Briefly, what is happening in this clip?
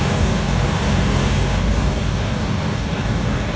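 Diesel engine of a Volvo demolition excavator running steadily.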